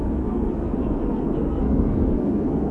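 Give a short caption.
Distant rumble of a Saab 340B twin-turboprop airliner on the runway, growing steadily louder.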